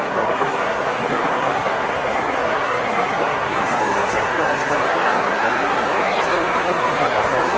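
Steady rushing of a shallow river running over a stony bed, with small birds giving short runs of high chirps around the middle and again near the end.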